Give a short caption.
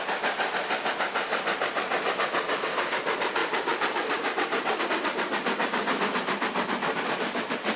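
A steam-hauled train running past.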